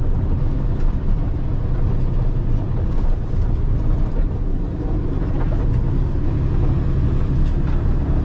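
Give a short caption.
Delivery truck's engine and road noise heard from inside the cab while driving.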